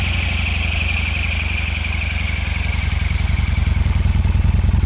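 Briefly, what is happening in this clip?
Yamaha Bolt's 942 cc air-cooled V-twin, fitted with a Kuryakyn air filter, idling steadily just after being started, an even low rumble that grows slowly louder.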